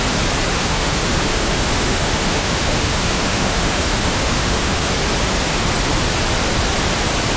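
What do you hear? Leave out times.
Steady, even hiss of pink noise spread across all pitches, with no change in level or character.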